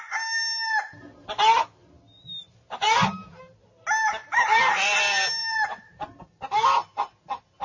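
Chicken sounds: a rooster crowing and hens clucking, several separate calls with a long one in the middle, then a run of short quick clucks near the end.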